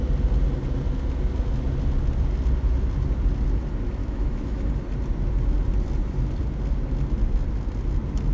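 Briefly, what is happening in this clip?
Car cabin noise while driving: a steady, loud low rumble of engine and tyres on the road.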